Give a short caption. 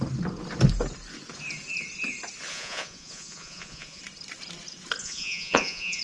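Songbirds singing.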